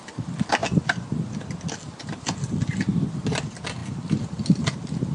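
Irregular metallic clinks and scrapes, like climbing gear jangling on a harness as a climber moves up a rock crack, over a low rumble.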